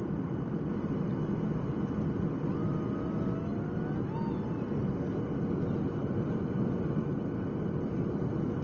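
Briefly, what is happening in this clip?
Steady rumble of a jet airliner's cabin, engine noise and rushing air, heard from a window seat over the wing while descending on approach with the flaps extended. A faint steady hum runs underneath it.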